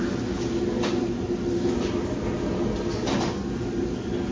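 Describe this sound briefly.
Steady mechanical roar with a constant hum from a commercial kitchen's exhaust hood fan and gas range burners.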